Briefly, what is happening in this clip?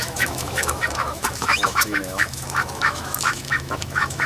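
White domestic ducks feeding: many quick clicks of bills pecking and dabbling at the ground and at a metal bowl, with quacks mixed in.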